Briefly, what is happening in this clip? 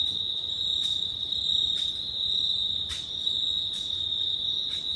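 Crickets trilling in a steady, continuous high-pitched chorus, with faint scattered clicks.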